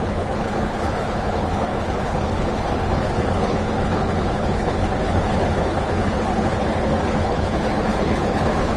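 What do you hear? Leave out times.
Bergen B35:40 gas engine starting.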